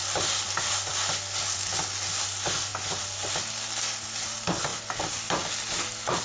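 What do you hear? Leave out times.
Sliced onions and ginger-garlic paste sizzling in coconut oil in a nonstick kadai, stirred with a wooden spatula that scrapes and taps against the pan over and over.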